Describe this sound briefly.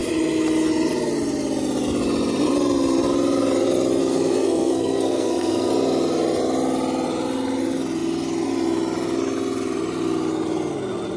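Electric motors and gear drives of RC rock crawler trucks whining as they crawl over rock. The pitch dips and climbs back several times as the throttle is eased and reapplied.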